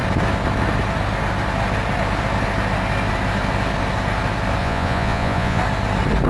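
Steady drone of farm machinery running, with a cluster of louder short bursts about six and a half seconds in.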